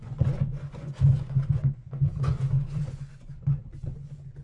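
Cardboard shipping box being handled and its flaps opened: rubbing and scraping of cardboard with several sharp knocks, the strongest about one and a quarter seconds in.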